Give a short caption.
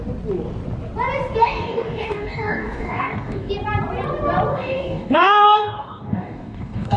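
Voices talking and calling out in a large echoing indoor hall.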